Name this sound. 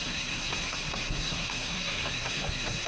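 woodpecker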